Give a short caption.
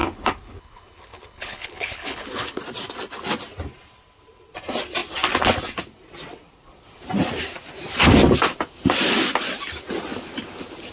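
Clothes and nylon packing cubes being handled in an open suitcase: irregular fabric rustling and crinkling, with a few sharper knocks.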